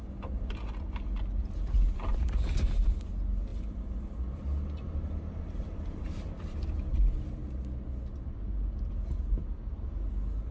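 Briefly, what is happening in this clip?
Car driving, with a steady low rumble of engine and tyres.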